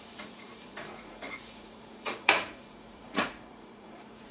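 Kitchen utensils and dishes clinking and knocking, a handful of separate clatters with the loudest about two and a half seconds in and another about a second later. Under them a faint sizzle from the pan of garlic, just switched off, dies away about halfway through.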